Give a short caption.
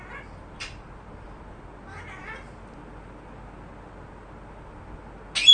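Pet green parrot in its cage giving short squeaky, whistled calls in scattered bouts, some gliding up and down in pitch.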